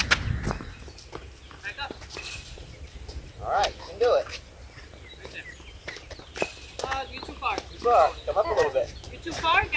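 Tennis balls struck by rackets and bouncing on a hard court, short sharp pops at irregular intervals.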